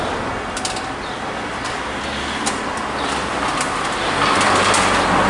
Carinarnica, Nova Gorica, Slovenija - Carinarnica
Posneto pred Carinarnico po koncu prvega dne delavnice.
Gorizia GO, Italy, 5 June 2017, ~19:00